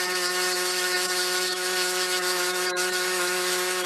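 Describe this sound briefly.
O.S. 49-PI single-rotor Wankel model engine, the later type with peripheral intake and exhaust ports, running at a steady high speed and turning a propeller. A loud, even buzz holding one pitch.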